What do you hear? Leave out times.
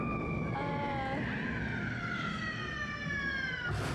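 Haunted Mansion stretching-room effects over the ride's speakers in the dark: a rumble of thunder.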